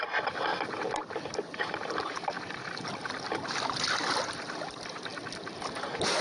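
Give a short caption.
Water sloshing and splashing around an elephant wading through swampy water.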